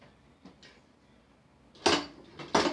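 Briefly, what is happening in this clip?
Foosball game in play: rapid, irregular sharp knocks and clacks of the ball being struck by the rod players and hitting the wooden table.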